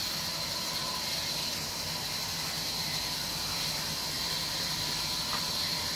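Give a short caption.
Large sawmill band saw running and cutting through timber.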